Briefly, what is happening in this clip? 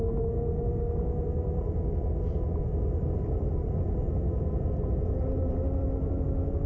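Steady wind rumble on a GoPro action camera's microphone while riding a bicycle.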